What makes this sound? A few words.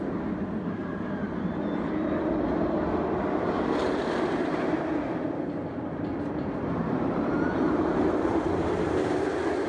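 roller coaster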